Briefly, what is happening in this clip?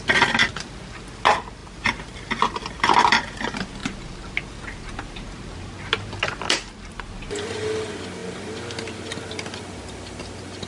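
Kitchen food-prep sounds with no speech.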